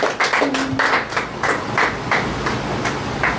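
Small audience clapping: many scattered claps that thin out to a few by the end.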